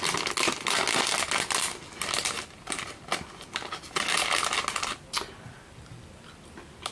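Plastic candy wrapper crinkling and tearing as it is opened, in several bursts of crackle that die away for the last couple of seconds.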